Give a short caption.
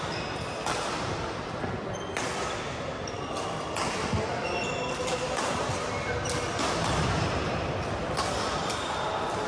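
Badminton rally.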